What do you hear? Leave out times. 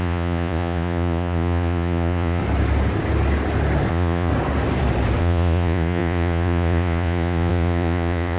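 Emergency vehicle siren in slow wails.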